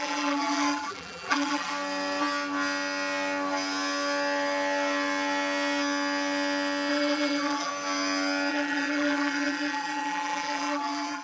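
Square 6-04 indexable square-shoulder end mill contour roughing Ck 45 steel on a CNC mill: a steady, high singing tone with many overtones as the cutter runs in the cut. It dips briefly about a second in, with a sharp click just after, and stops shortly before the end.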